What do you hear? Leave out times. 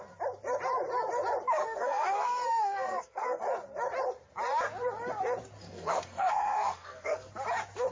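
Pack of hunting dogs barking, baying and yelping at a bayed wild boar, many overlapping calls with no pause.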